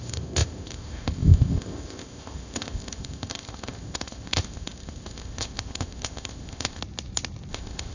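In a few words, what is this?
wood fire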